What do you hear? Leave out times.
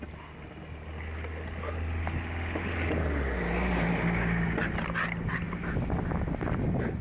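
Longboard wheels rolling on a rough road surface.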